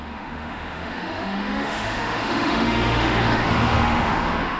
kehmen, ambience and church bell
Nearby the church on a sunday morning. Some hen cackle, a tractor passes by, a man loads some buckets on a wagon and the half past bell of the church.
Kehmen, Umgebung und Kirchenglocke
Neben der Kirche an einem Sonntagmorgen. Einige Hennen gackern, ein Traktor fährt vorbei, ein Mann lädt Eimer auf einen Wagen und die Kirchglocke läutet zur halben Stunde.
Kehmen, ambiance et cloche d'église
A proximité de l’église, un dimanche matin. Des poules caquètent, un tracteur passe, un homme charge des seaux sur un charriot et la cloche de l’église sonne la demie.
Project - Klangraum Our - topographic field recordings, sound objects and social ambiences